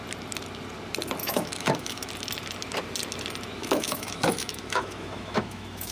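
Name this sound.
bird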